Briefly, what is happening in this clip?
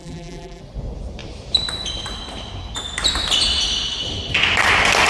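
Table tennis rally.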